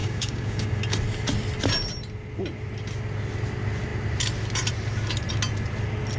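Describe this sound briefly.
Tow truck's engine running steadily.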